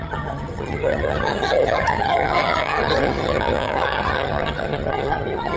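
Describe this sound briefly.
Overlapping chatter of several people talking at once close by, over a steady low street hum.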